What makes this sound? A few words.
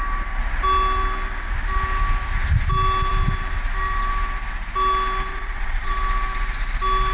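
level crossing signal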